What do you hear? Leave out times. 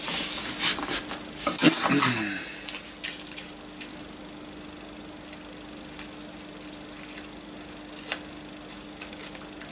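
Masking tape being handled on a small plastic model part: pressed, folded and crinkled.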